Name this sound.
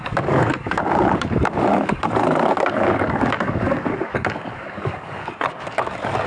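skateboard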